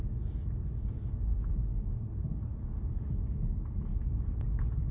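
Car's engine and tyres heard from inside the cabin as it drives slowly: a steady low rumble, with a few faint clicks over it.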